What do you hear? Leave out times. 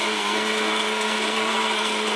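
1600-watt electric blender running steadily in its large jar, grinding turmeric with water into a paste.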